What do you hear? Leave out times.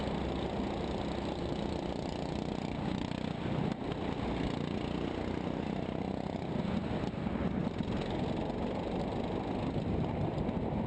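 Go-kart engine running hard under load, heard loud and close from a camera mounted on the kart.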